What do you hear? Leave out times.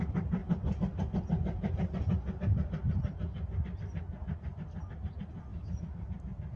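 Steam tank locomotive pulling a train of passenger coaches away along the line, its rapid exhaust beats and wheel clatter on the rails fading steadily as it recedes.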